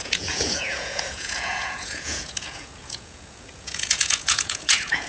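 Crunching bites into a crisp fried puffed 'gol finger' snack: soft chewing and rustling, then a quick run of sharp crackly crunches about three and a half seconds in.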